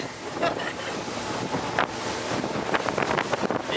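Wind buffeting the microphone and water rushing past a speeding boat: a steady rushing noise with a few brief knocks.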